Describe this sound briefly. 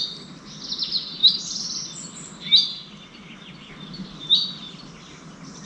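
Blue tits chirping inside a nestbox.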